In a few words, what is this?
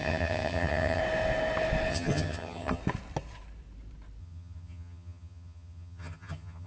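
heat gun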